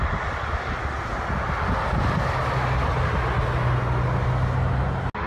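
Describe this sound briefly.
Road cars driving past one after another on a wet race track, among them a BMW Z4 roadster and an Audi A6 Avant.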